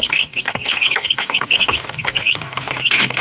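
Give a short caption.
Two-week-old chicks peeping constantly as they feed, with a hen clucking among them and taps of pecking at the trough feeder.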